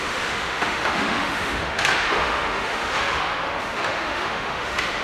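Ice hockey play sounds: skates scraping the ice under a steady rink hiss, with a few sharp knocks from sticks and puck, the loudest about two seconds in.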